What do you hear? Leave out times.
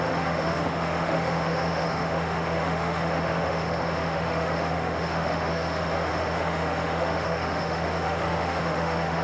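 Wirtgen W250 cold milling machine at work: its large diesel engine runs with a steady low hum under the broad, continuous grinding of the cutting drum milling off old asphalt, with short high-pitched squeals coming and going.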